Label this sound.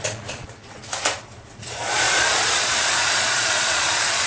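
blown air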